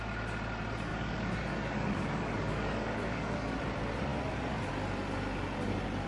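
New Holland T5 tractor's diesel engine running steadily as the tractor drives past.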